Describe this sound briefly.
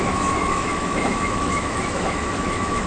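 Keikyu electric commuter train running at speed, heard from inside the driver's cab: a steady rumble of wheels on rail with a few rail-joint knocks.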